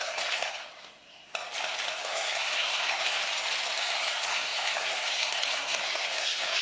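Battery-operated walking toy puppy's plastic gear motor whirring with a rapid clicking as it walks; it dies away briefly about a second in, then starts again abruptly.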